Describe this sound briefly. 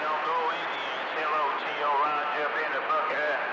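A man talking over a CB radio on channel 28, heard through the receiver's speaker as a thin voice with a steady hiss of static behind it throughout: a long-distance skip transmission.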